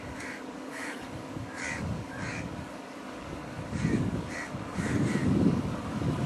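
Crows cawing repeatedly, in short harsh calls about every half second. A low rumbling noise grows louder in the second half and becomes the loudest sound.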